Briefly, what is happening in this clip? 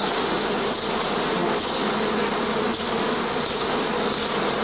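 A honeybee swarm buzzing as a steady, many-pitched hum.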